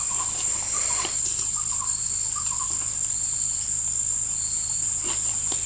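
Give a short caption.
Insects trilling, one steady high-pitched note that never lets up.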